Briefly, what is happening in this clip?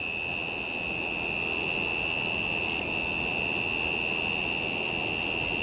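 Night-time insect chorus: one steady high-pitched trill.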